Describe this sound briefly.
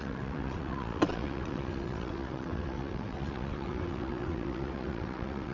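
Street traffic at a city intersection: cars and electric scooters passing in a steady wash of road noise.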